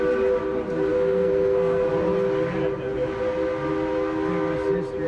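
Steam locomotive No. 111's chime whistle sounding one long, steady blast of several notes together.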